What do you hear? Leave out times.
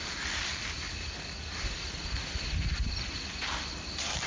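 Night insects trilling steadily in a high, even tone, with brief rustles.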